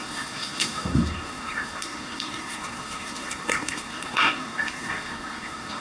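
Scotch glue stick and paper being handled on a cutting mat: soft paper rustles and taps, a dull thump about a second in, and a sharp plastic click a little over four seconds in as the glue stick's cap is pushed back on.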